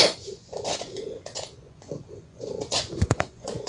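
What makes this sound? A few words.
cardboard box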